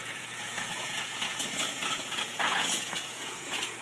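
Plastic toy train and track pieces clicking and clattering as they are handled on the carpet, with one louder rattle about two and a half seconds in.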